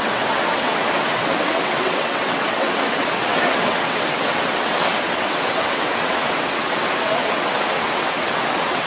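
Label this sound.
rapids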